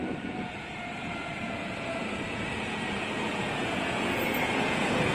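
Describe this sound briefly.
Train approaching on the line, its rumble growing steadily louder, with several whining tones that slowly fall in pitch.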